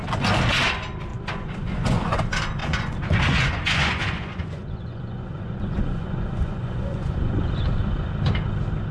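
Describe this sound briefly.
Old Jeep's engine running steadily.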